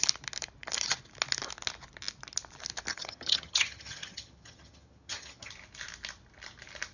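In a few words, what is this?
foil wrapper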